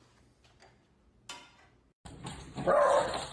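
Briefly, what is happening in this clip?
Light clicks and taps of metal engine parts being handled.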